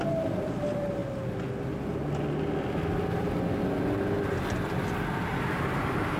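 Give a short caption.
Steady rumble and hiss of a car driving, heard from inside the cabin, with a few faint ticks.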